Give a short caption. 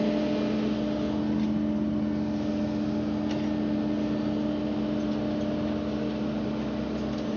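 Diesel engine of a compact tracked excavator running steadily under way, its hum shifting slightly in pitch a few times as it works.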